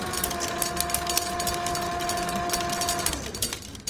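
A reel machine running: a steady whirring hum with rapid clicking. The hum dies away about three and a half seconds in, leaving faint clicks.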